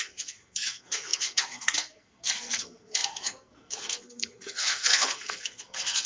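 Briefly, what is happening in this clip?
Paper cupcake liners crinkling and rustling in short, irregular bursts as they are pressed one by one into the cups of a metal muffin tin.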